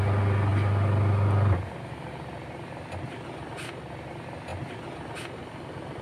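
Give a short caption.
Twin-tub washing machine's belt-driven wash motor running with a loud, steady low hum.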